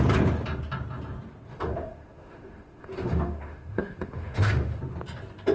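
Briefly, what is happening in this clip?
Knocks and scuffling in a hay-lined rabbit nest box.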